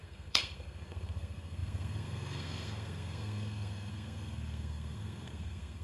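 A low, steady mechanical rumble with a fine rapid pulse, swelling a little in the middle, and one sharp click just under half a second in.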